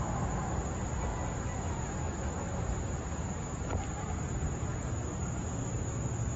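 Insects trilling steadily on one high note over a low rumble, with a single sharp click about four seconds in.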